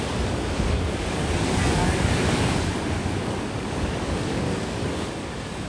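Pacific surf breaking and washing over rocks, a steady rush that swells a little in the middle and eases off, with wind buffeting the microphone.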